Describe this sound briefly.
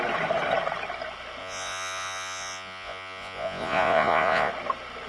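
Scuba regulator breathing, heard close by.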